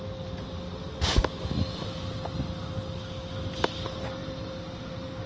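Automatic car wash heard from inside the car: steady machinery hum with a constant tone, water and foam spraying, and soft cloth wash strips sweeping over the windshield. A loud thump comes about a second in and a sharper knock about three and a half seconds in.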